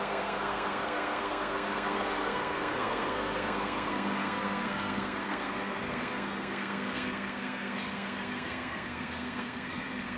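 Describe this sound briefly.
CFL Series 2000 electric multiple unit running, a steady rumble with a hum of several steady tones that shift in pitch a few times.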